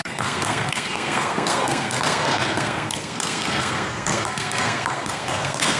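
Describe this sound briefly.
Volleyballs being spiked and bouncing on a hardwood gym floor: many sharp slaps and thuds scattered throughout, over a steady background noise of the hall.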